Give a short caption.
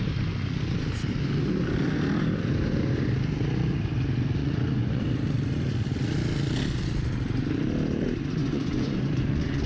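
Enduro dirt bike engine running at low revs close to the microphone, the pitch rising and easing as the bike is ridden slowly over rough gravel.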